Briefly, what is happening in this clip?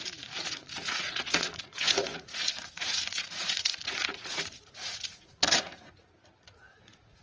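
A fabric carry bag rustling as camping gear is unpacked, with scattered sharp clacks of its metal parts.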